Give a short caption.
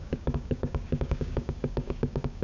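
Fingernails tapping and scratching on a plastic lotion bottle close to the microphone: quick, irregular clicks.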